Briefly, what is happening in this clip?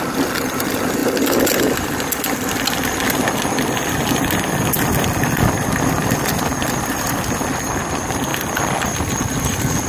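InMotion V10F electric unicycle rolling over pavement: a steady noise of tyre and motor with occasional clicks and rattles.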